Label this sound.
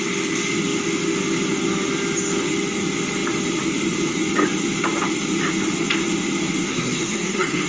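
sawmill saw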